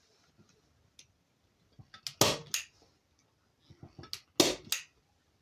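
Hand staple gun driving staples through fabric into a headboard: two sharp snaps about two and a half seconds in and two more near the five-second mark, each pair led by a few lighter clicks.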